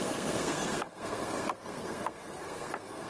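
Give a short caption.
Knife chopping pangolin meat on a wooden plank, about seven sharp strikes with a brief metallic ring at irregular intervals, over the steady rush of a shallow stream.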